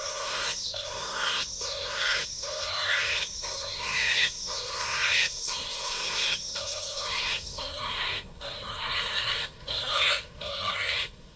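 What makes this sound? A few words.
predator call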